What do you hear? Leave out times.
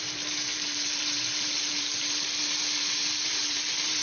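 Chicken curry frying in a steel kadai.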